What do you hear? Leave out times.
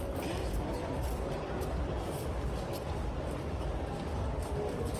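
Pedestrian-street ambience: faint voices of passers-by over a steady low rumble.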